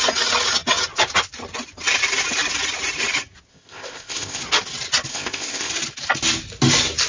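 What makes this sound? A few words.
electric motor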